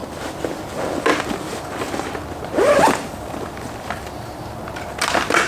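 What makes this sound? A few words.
zipper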